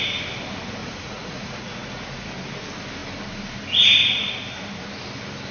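Eurasian otter calling: two short, high, loud calls about four seconds apart, each starting suddenly and fading within about half a second, over a steady low hum.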